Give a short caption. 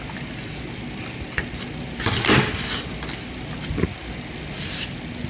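Scattered knocks and clicks from scissors and hands handling yarn on a tabletop.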